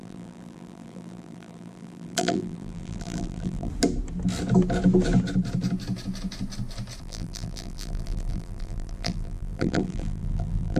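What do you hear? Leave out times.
Hand ratchet and socket clicking in quick runs as bolts are unscrewed by hand from the underside of an engine block. Single metallic knocks of tools and parts come between the runs.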